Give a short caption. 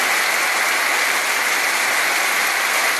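Heavy downpour of tropical rain, a steady, even hiss of rain falling on the ground and surroundings.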